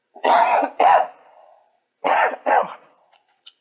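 A man coughing into his hands: a pair of coughs about half a second in, then a second pair a little past the two-second mark.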